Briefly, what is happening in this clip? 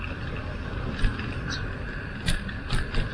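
Steady rushing noise of a bicycle ride, wind on the microphone and tyre noise.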